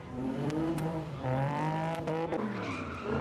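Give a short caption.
A car doing donuts.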